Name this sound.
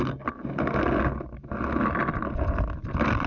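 microphone rubbing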